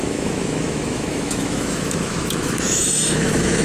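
Steady low rumble of an engine running nearby, with a brief hiss about three seconds in; the sound cuts off abruptly just before the end.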